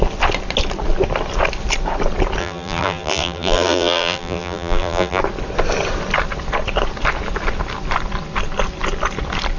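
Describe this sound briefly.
Close-miked chewing of thick, chewy Chinese glass noodles in soy-braised chicken sauce: steady wet mouth sounds full of small clicks.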